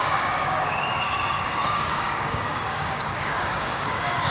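Echoing din of a large hall full of indoor volleyball courts: volleyballs being hit and bouncing on the floor, over a hum of distant voices.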